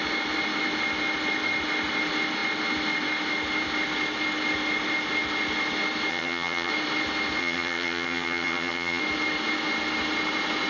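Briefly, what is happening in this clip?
Electric meat grinder running steadily as it pushes minced pork and beef through a sausage-stuffing horn into casing: a loud, even motor whine that holds the same pitch throughout.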